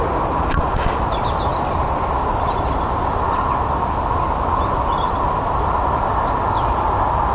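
A pony's hooves knocking a few times about a second in, over steady outdoor background noise with faint high chirps.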